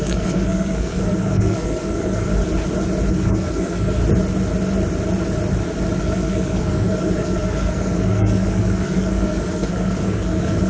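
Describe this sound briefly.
Steady low mechanical rumble with a constant hum, like an engine running at idle.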